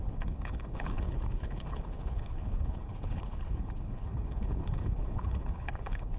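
Mountain bike descending a rocky trail: wind buffeting the microphone in a heavy rumble, over a quick, irregular clatter of the bike and its tyres rattling across loose stones.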